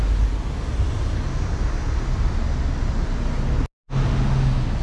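Steady low rumble of car and wind noise picked up by a camera mounted on the car's body. The sound cuts out for a moment about four seconds in, then resumes.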